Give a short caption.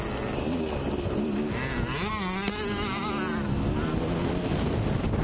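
Small pee-wee dirt bike engine revving.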